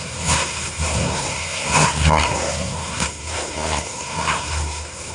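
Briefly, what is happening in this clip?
An Agile 5.5 radio-controlled helicopter flying, its motor and rotor blades giving a steady high buzzing whine.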